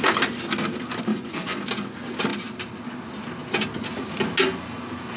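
Irregular clicks, taps and light knocks of cables and plastic connectors being handled inside a desktop computer case while a power cable is fitted to a solid-state drive. The sharpest clicks come near the end.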